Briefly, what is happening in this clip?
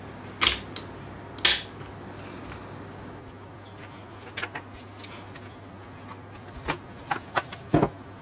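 Handling noise from a Blu-ray disc and its cardboard packaging: a scattered series of light clicks, taps and knocks as the disc and box are picked up and set down, over a faint steady hum.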